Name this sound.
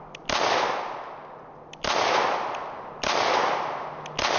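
pistol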